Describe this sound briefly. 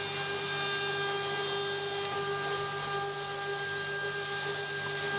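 CNC wood-carving router running steadily and cutting wood, a continuous machine whine over a hiss of cutting.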